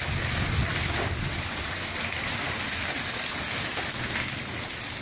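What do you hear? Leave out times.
Heavy rain mixed with hail: a steady, dense hiss of the downpour with many scattered sharp ticks of hailstones striking the pavement and nearby surfaces.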